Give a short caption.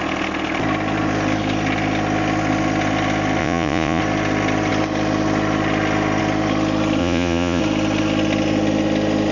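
John Deere subcompact tractor's diesel engine running steadily while the front loader is worked.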